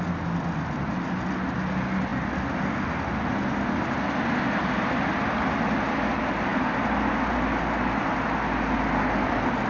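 Steady, even background noise with no distinct events, of the kind heard from ambient traffic or room noise.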